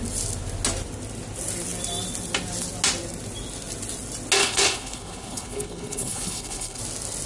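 Kaladi kulchas frying on a large flat griddle, sizzling steadily, while metal spatulas scrape and clink on the griddle: a few sharp clanks, two of them close together about four and a half seconds in.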